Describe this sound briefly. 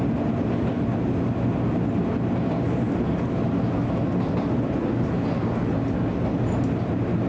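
Izuhakone Railway Sunzu Line electric train running steadily between stations, heard from inside the front car: a steady hum from the drive over the constant rumble of wheels on rails.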